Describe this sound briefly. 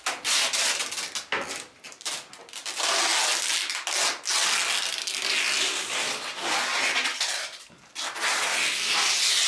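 Disassembled laminated chipboard furniture panels being handled and carried, scraping and rubbing against each other with scattered knocks.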